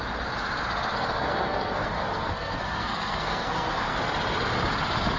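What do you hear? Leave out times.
Street traffic.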